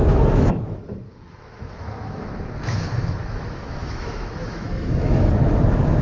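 Ice hockey rink ambience: a loud muffled rumble that cuts off suddenly about half a second in, leaving quieter rink sound with a single sharp crack a little after two and a half seconds in, before the rumble builds back up near the end.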